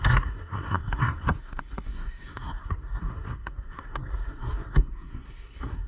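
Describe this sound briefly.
Wind rumbling over the microphone, uneven in strength, with leaves rustling and crackling.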